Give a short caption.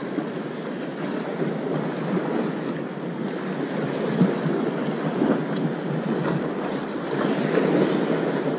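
Sea surf washing steadily on the shore, with wind on the microphone and a few small clicks.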